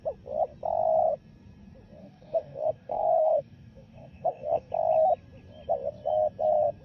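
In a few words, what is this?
dove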